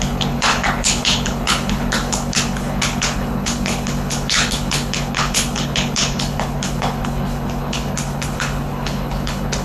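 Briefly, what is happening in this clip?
Hands clapping in a fast two-person clapping game: quick runs of sharp claps with short pauses between them.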